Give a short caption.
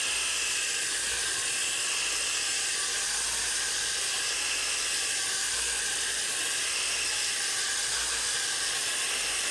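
8-inch orbital sander with 40-grit paper running without a break, sanding down cured short-strand fibreglass body filler; its pitch wavers slightly.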